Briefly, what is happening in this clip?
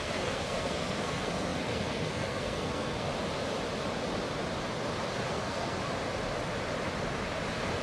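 Distant jet roar of a six-ship formation of F-16 fighters, heard as a steady, even rushing noise.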